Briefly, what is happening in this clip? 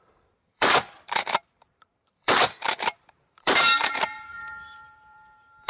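Rock Island All Gen 12 pump-action 12-gauge shotgun firing 1 1/8 oz Foster slugs.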